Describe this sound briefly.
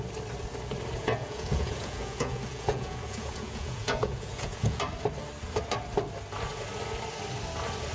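Pork pieces searing in a stainless steel stockpot and stirred with a wooden spoon.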